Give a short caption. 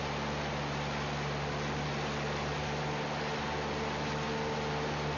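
Honda 75 four-stroke outboard motor running under way, with the wash of the wake.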